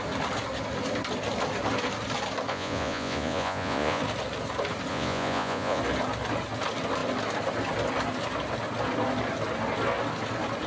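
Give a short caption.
Concrete mixer running steadily while mixing cement for a foundation pour: a continuous machine sound from its motor and turning drum.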